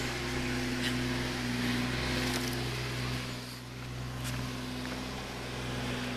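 A machine running steadily at a constant speed, a low even hum. A sharp click near the end.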